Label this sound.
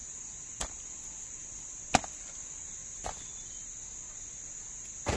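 insect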